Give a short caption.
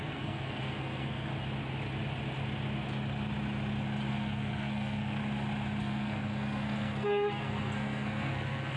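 Heavy diesel construction machinery running steadily at a constant speed.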